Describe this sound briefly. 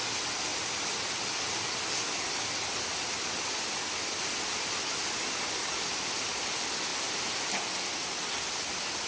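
Shallow rocky river rushing over boulders in white-water rapids: a steady, unbroken rush of water.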